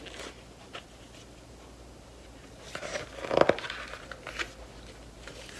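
A picture book's page being turned and the book handled: faint papery rustles at first, then a louder crinkly scrape and rustle of the page about two and a half to three and a half seconds in.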